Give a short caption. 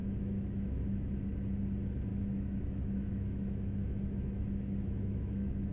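Kubota M7172 tractor's four-cylinder diesel engine running steadily under load while pulling a mounted plough, heard from inside the cab as a constant low hum.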